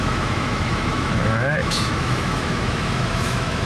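Steady rush of a 2015 Buick LaCrosse's air-conditioning blower inside the cabin, with a faint steady whine over it. A brief human vocal sound comes about halfway through.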